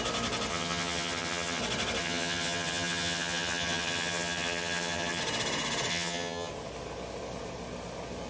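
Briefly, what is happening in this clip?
An on-car spin balancer's electric motor and drive wheel run against a bus's front tire, the whir rising in pitch as the wheel speeds up.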